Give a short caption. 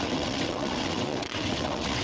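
Several English motorcycle engines running together at idle, a steady loud mix with no revving.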